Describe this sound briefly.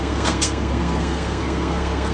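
A sailboat's engine running steadily, a low even drone.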